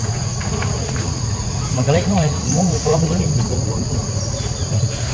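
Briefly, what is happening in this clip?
Steady, high-pitched insect chorus.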